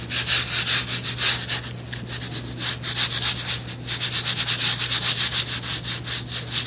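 Watercolour brush scrubbing paint onto textured watercolour paper in quick short strokes, several a second, with a brief let-up about one and a half seconds in.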